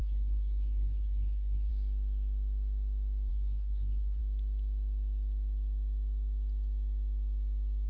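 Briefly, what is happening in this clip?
Steady electrical mains hum in the recording: a constant low buzz with a ladder of overtones, holding unchanged throughout.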